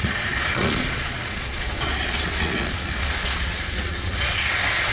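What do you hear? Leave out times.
Egg frying in hot oil in a small nonstick pan.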